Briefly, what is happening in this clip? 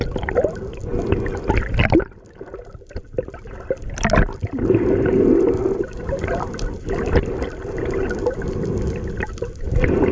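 Seawater sloshing and gurgling, with irregular bubbling and splashes.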